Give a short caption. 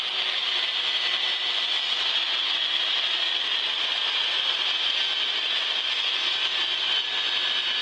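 Jobsite table saw running steadily as it rips a long sheet of plywood lengthwise into a strip, with a high whine and the blade cutting through the wood.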